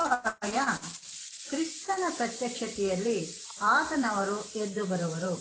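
A voice talking over a loud, steady hiss on the call audio. The hiss cuts in and out abruptly together with the voice.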